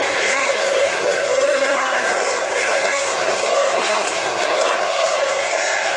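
High-revving outboard engines of several race boats running flat out together, a steady high-pitched engine whine with the pitch wavering slightly as they race.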